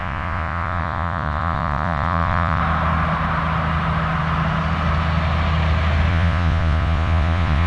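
A truck approaching along the highway: a steady low engine drone with tyre noise, growing steadily louder as it nears.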